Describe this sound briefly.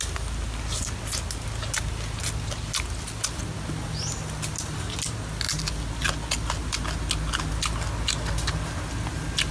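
Close-miked eating.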